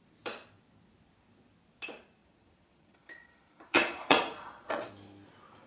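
A spoon clinking against a small cup as flour and cream are stirred together to thicken a sauce. A string of separate clinks, the loudest two close together about three and a half seconds in.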